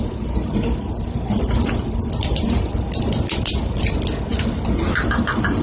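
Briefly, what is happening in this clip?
Crab and shrimp shells being broken open and peeled by hand.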